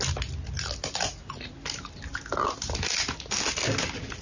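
A crisp roasted seaweed snack being bitten and chewed: a run of quiet, irregular short crunches.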